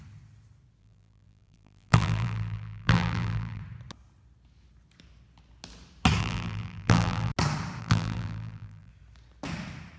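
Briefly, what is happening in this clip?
A volleyball being hit again and again, served and passed against a gym wall.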